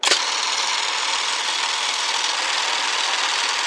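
Steady hiss like static that starts abruptly with a click just after the start and holds at an even level.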